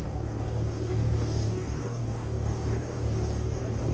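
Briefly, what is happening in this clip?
Jet ski engine running with a steady low hum.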